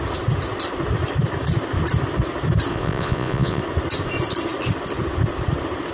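Close-miked eating: chewing with many irregular sharp, wet mouth clicks and smacks.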